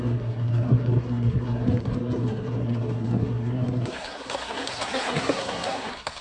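A boat motor idling with a steady low hum. About four seconds in this cuts off and gives way to water splashing and streaming off a hoop net as it is hauled out of the river.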